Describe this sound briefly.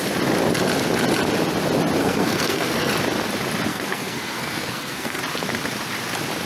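Skis sliding over packed spring snow while towed uphill by a surface ski lift.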